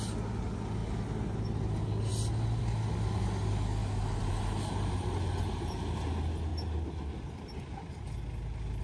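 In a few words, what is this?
diesel engine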